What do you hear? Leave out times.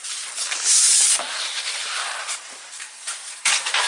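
Dishes being washed at a kitchen sink.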